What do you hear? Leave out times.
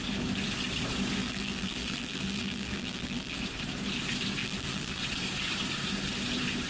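Steady thunderstorm rain: an even hiss of rainfall with many small drop clicks.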